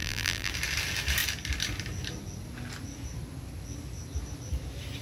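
Rope running through the sheaves of a six-pulley block and tackle as a 30 lb load is lowered, the pulleys turning with a mechanical rattle. It is busiest in the first two seconds, then quieter.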